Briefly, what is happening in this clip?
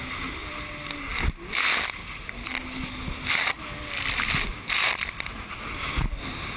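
Jet ski running at speed through choppy sea, its engine pitch rising and falling with the throttle. Spray and chop slap against the hull in several loud bursts.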